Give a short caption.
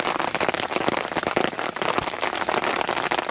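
Steady rain pattering on a fabric umbrella canopy overhead, a dense, even ticking of many drops.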